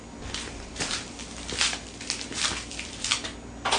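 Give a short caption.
Footsteps in flip-flops on a concrete floor: about eight short, irregular slaps, over a faint steady hum.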